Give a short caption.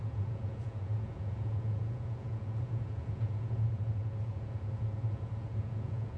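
Steady low hum of commercial kitchen equipment running, with a few faint clicks.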